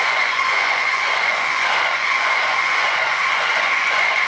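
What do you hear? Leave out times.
Container flat wagons of a long freight train rolling past at speed, with a rhythmic clatter of wheels and bogies under a steady high-pitched squeal.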